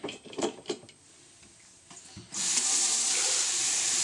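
A few light clicks and knocks of handling at the sink. Then, about two and a half seconds in, a kitchen faucet is turned on and water runs steadily into a plastic cup.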